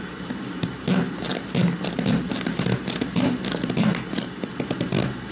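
Push-down plastic hand chopper being pumped by hand: a sharp plastic knock on each press of the plunger, about two a second, starting about a second in. The chopper is jamming; the owner blames the inner lock that drives the blade for not seating properly, so the blade barely turns.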